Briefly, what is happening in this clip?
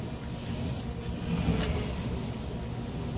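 Steady low hum of workbench equipment with a few light clicks and taps of tools being handled, as a soldering iron is brought to a circuit board.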